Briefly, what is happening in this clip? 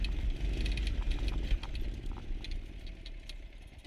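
Small 5–6 hp go-kart engine running as the kart is driven.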